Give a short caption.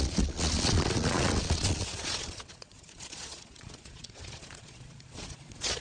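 Clear plastic bag crinkling and rustling as it is handled.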